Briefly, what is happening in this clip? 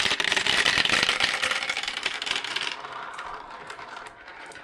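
Marbles rolling and clattering through a plastic tube marble run.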